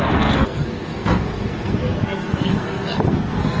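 A car's engine running close by, with wind and handling noise on a handheld camera's microphone and a few light knocks.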